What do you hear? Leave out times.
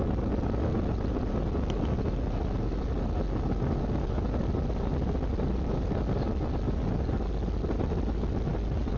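Cabin noise of an Airbus A320-family airliner on its takeoff roll: the jet engines running at takeoff power as a steady, loud rush, with a faint steady whine above it.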